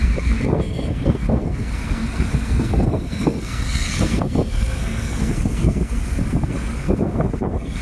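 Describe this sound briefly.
Ride noise from inside a moving road vehicle: a steady low rumble of engine and road, with irregular gusts of wind buffeting the microphone.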